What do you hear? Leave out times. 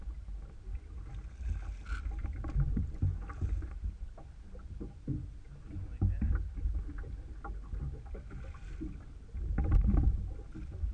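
Choppy water slapping against the side of a small fishing skiff.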